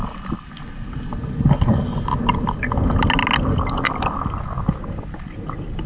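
Underwater sound heard through a diver's camera housing: a muffled, low rush of moving water with scattered clicks, and a brief squeaky tone about two and a half seconds in.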